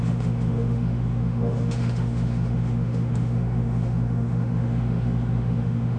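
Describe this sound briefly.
A steady low hum throughout.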